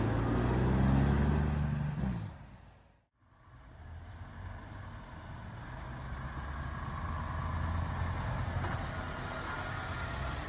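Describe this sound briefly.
Diesel engines of heavy semi-truck tractor units driving past close by, in three separate clips: a truck approaching and getting louder.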